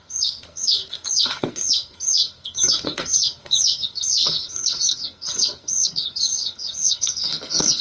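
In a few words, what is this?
chick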